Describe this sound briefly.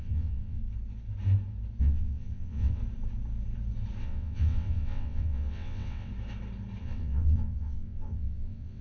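Hitachi ZX280 excavator's diesel engine and hydraulics running steadily as a low rumble heard from inside the cab, getting louder at times as the boom works. Scattered knocks and clatter of demolition rubble handled by the bucket.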